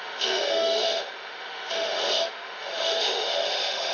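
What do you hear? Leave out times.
A gouge roughing down a pen blank spinning on a wood lathe, in repeated cutting passes.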